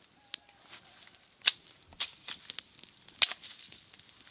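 Dry sticks and leaves snapping and crackling in sharp, irregular cracks as a small kindling fire catches; the loudest crack comes about one and a half seconds in.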